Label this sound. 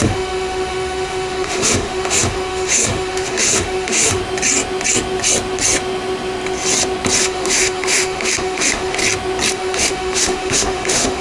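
wood scraping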